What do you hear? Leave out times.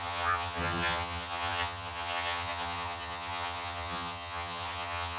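Loud, steady static hiss with fine crackling running through it, strongest in the high treble.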